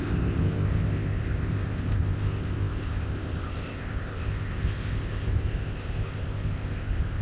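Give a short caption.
Steady road traffic of cars and motorbikes running along a busy city street, a constant low rumble.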